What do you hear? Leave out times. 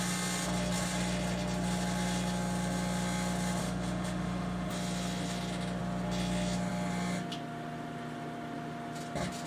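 Microwave oven running with vacuum tubes cooking inside.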